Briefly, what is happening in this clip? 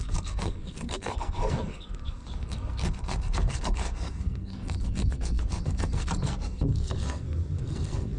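Rapid, repeated rasping scrapes that go on steadily with a few short lulls.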